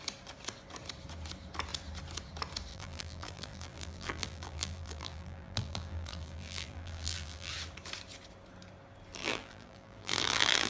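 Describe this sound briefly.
Playing cards being handled and dealt onto a felt table.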